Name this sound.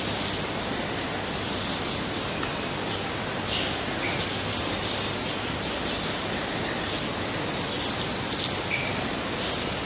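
meatball shaping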